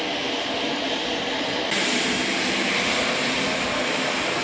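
Steady vehicle engine noise as the ambulances drive by. About two seconds in it steps up suddenly to louder, hissing engine noise from the military transport plane's propeller engines running on the apron.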